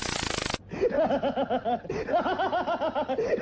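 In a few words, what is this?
laughter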